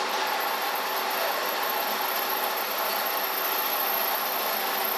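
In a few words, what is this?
milling machine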